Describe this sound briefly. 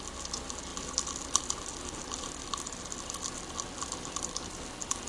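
Pop Rocks candy crackling in an open mouth: a steady scatter of tiny irregular pops and snaps.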